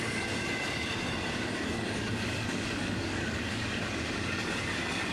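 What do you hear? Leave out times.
Freight train of double-stack intermodal well cars rolling steadily past close by: a continuous rumble of steel wheels on rail with a high, wavering squeal from the wheels over it.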